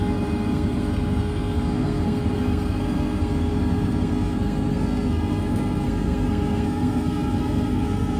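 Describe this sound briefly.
Steady hum with a constant low tone over a low rumble, heard from inside an electric city bus.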